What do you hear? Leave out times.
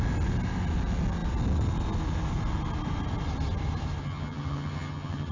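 Kawasaki Ninja ZX-6R inline-four engine at track speed under heavy wind rush.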